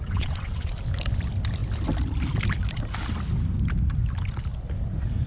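Wind rumbling on the microphone, with water splashing and dripping against the side of an inflatable boat in many short sharp splashes as a hooked fish is hauled out of the sea by hand.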